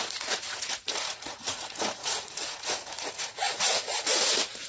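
Kit packaging handled on a tabletop: a run of short rustling, scraping strokes, the loudest about four seconds in.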